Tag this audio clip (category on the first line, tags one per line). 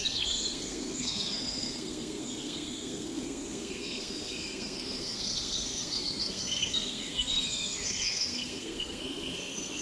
Soundscapes > Nature
alice-holt-forest
nature
Dendrophone
raspberry-pi
sound-installation
data-to-sound
artistic-intervention
natural-soundscape
soundscape
field-recording
weather-data
phenological-recording
modified-soundscape